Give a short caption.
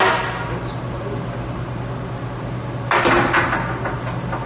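Long wooden bagel boards knocking and clattering as they are handled.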